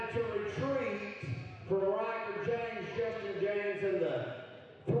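A man's voice calling out in long, drawn-out phrases, with short pauses between them; the words are not made out.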